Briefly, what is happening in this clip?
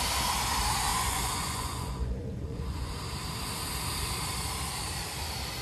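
Ocean surf breaking over a lava-rock shoreline.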